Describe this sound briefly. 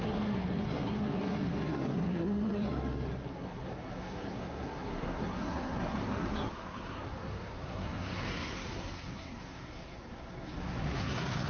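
Road traffic: engines of passing cars and motorcycles running.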